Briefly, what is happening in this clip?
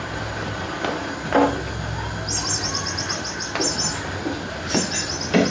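Kitten playing with a toy mouse on a wooden parquet floor.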